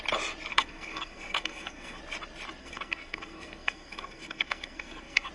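Irregular small clicks and light scraping as the arbor nut of a WESCO 20V cordless mini circular saw is turned by hand to free the blade.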